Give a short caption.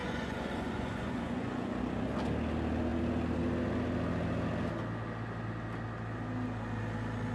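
Excavator diesel engine running, its pitch stepping up and down as the engine speed changes under hydraulic load.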